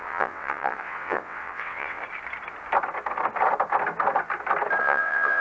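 A run of clicks and knocks, then a telephone starts ringing about four and a half seconds in, a steady ring of two tones lasting about two seconds.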